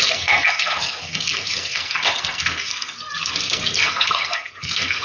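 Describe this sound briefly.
Water running from a kitchen tap and splashing into a steel sink as steel tea glasses are rinsed under it.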